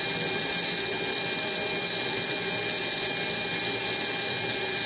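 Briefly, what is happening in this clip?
Servo motor and gear train inside a Kollsman servo altimeter running steadily as they drive the pointer and drum counter down through the altitude range: a continuous high whir with a thin steady whine in it.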